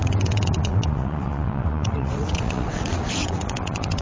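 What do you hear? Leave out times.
Fishing reel being cranked, ticking rapidly, while a hooked trout is reeled in toward the bank, over a steady low rumble.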